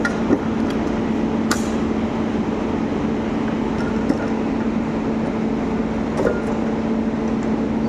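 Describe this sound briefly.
Steady hum of a standing electric train, with scattered knocks and clanks as a folding wheelchair boarding ramp is handled at the carriage door and laid out onto the platform.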